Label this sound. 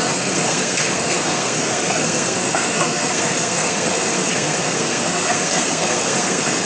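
spoon in pot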